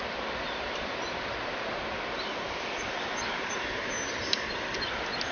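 Steady rushing outdoor noise, with a few faint high chirps and one sharp click a little past the middle.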